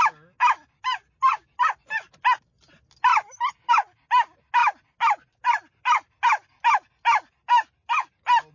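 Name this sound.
dog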